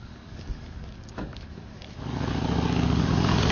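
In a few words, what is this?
motorcycle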